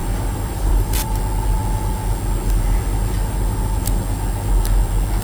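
Steady low rumble under a spoon spreading butter over a paratha on a hot tawa, with a few light clicks of the spoon about a second in and again near the end.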